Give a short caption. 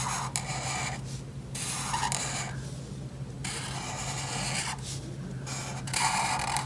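Black permanent marker (Sharpie) tip rubbing across paper in short strokes with brief pauses between, tracing outlines.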